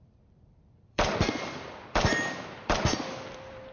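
Three rifle shots from a Smith & Wesson Performance Center AR-15 firing 55-grain .223 ammunition, each followed by a long fading echo. The second shot comes about a second after the first, and the third follows more quickly.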